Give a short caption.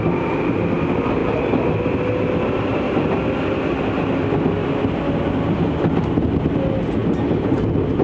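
Tokyu 8500 series electric train accelerating away from a station, heard from inside the car.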